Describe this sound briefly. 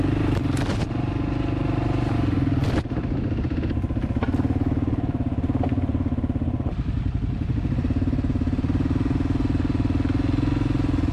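Honda CRF300L Rally's single-cylinder engine running at low, steady trail speed.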